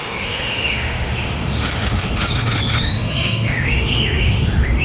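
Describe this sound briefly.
Songbirds chirping repeatedly over a low outdoor rumble.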